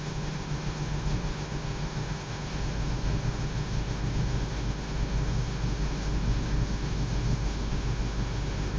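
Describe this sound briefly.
Steady hiss with a low electrical hum: the blank sound track of a silent archival newsreel film transfer, with no recorded sound of the scene.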